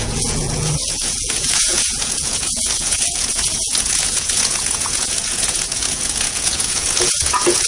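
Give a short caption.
Rice sizzling as it fries in an oiled pan, a steady hiss.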